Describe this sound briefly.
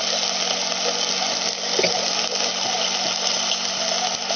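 Marinated beef short rib sizzling in an oiled frying pan.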